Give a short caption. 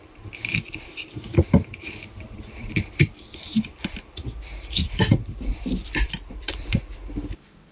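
A kitchen knife filleting a mackerel on a glass chopping board: the blade cuts and scrapes along the fish, with small clicks against the glass.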